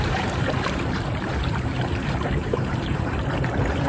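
Small lake waves lapping and splashing, a soft steady wash with scattered tiny splashes.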